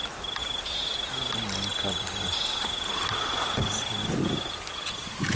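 An insect trilling steadily at a high pitch, the trill breaking off briefly now and then. Three sharp clicks, the loudest about halfway through, and a few low rumbles near the end.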